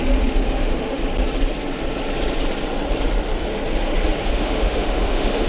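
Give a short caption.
Grob G120TP's Honeywell TPE331 turboprop starting up: a high whine rising steadily in pitch as the engine spools up.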